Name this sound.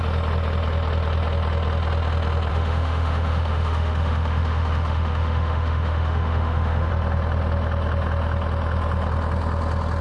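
truck engine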